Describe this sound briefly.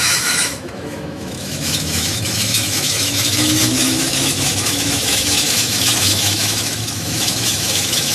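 Metal being machined on a crankshaft.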